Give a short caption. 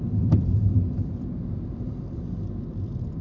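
Car driving, heard from inside the cabin: a steady low rumble of engine and tyres on the road, with a few brief knocks.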